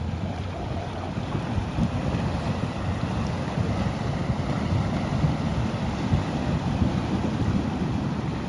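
Water sloshing and splashing around the wheels of a Rivian R1T electric pickup as it drives through shallow river water. No engine note is heard, only the water, with wind buffeting the microphone.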